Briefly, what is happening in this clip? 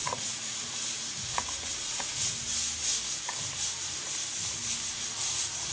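Knife cutting through scallion stalks held in the hand, a rubbing cut with a few scattered small clicks over a steady hiss.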